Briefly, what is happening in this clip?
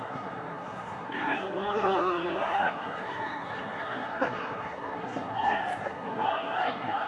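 Referee's whistle.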